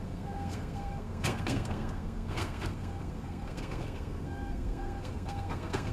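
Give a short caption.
Diesel engines of a crawler drilling rig and excavator running steadily, with a rapid repeating warning beep over them.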